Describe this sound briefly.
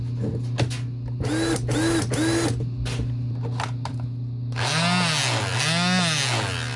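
Cordless Porter Cable 18-volt tools run off a 20-volt lithium battery through an adapter.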